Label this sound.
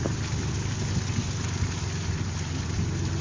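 car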